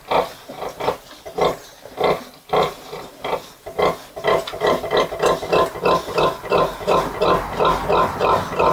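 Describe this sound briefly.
Nursing sow grunting rhythmically while her piglets suckle.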